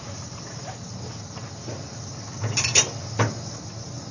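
Cargo strap being worked into a flatbed trailer's strap winch under the deck rail: quiet handling, then a quick cluster of sharp metallic clicks and rattles about three seconds in and one more click just after.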